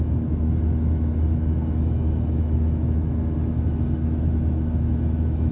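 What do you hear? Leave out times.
Boeing 737 jet engines heard from inside the passenger cabin during the climb after takeoff: a steady, loud, deep drone with a steady hum tone above it.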